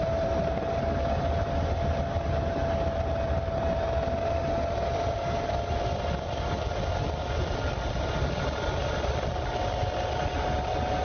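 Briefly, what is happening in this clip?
Military helicopter in flight, heard from on board: a steady turbine whine that rises slightly in pitch, over a heavy low rotor drone.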